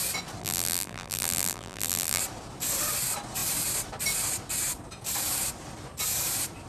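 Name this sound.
spray can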